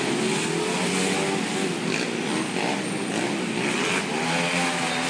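Many motorbike and scooter engines running together, several revving so that overlapping engine notes rise and fall in pitch.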